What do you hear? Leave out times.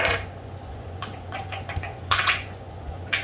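A few light metal clinks and knocks.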